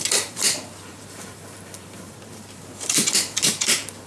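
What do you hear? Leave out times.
A crow's beak pecking and tapping at a sandal and the wooden table, as sharp clicks.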